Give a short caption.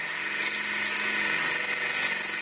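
Sieg SX2P mini mill running.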